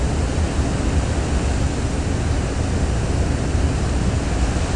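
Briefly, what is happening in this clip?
Steady rush of wind and sea along a ferry under way, over a deep unbroken rumble with a faint steady hum.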